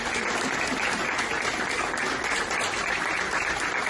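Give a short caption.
A group of people applauding steadily in a hospital corridor, many hands clapping at once.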